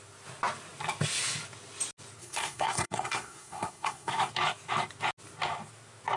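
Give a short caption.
Steel jaws being swapped in a Proxxon lathe's three-jaw chuck: irregular metallic clicks and clinks as the jaws are handled and slid into their slots, with a few short stretches of scraping.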